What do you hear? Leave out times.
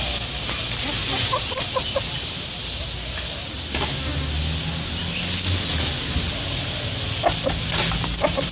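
Chicken clucking in runs of quick, soft clucks while foraging, with sharp rustles and scratches in dry leaf litter now and then.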